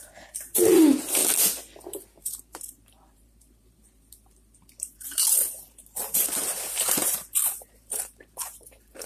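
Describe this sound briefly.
Close-up crunching and chewing of tortilla chips.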